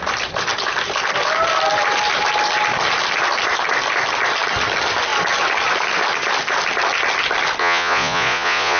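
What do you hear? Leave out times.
Audience applauding steadily, many hands clapping at once with no break.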